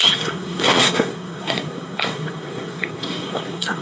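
Mouth noises of a person chewing blackberries: wet smacks and clicks, the sharpest about a quarter second in, with a short breathy rush about a second in. A faint steady hum lies underneath.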